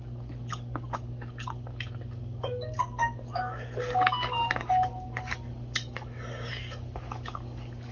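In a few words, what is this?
eating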